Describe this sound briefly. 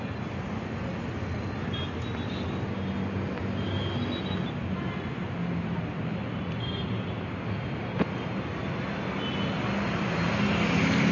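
Steady city road traffic noise.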